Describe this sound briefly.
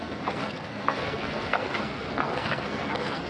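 Water splashing and churning right at the microphone as a swimmer strokes through a pool: a steady rushing with frequent sharp splashes.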